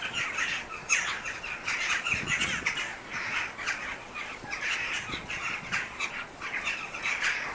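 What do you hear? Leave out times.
A flock of birds calling, many short calls overlapping with hardly a break.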